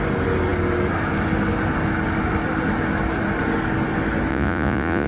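A steady mechanical drone with faint hum tones held at one pitch, even in level throughout.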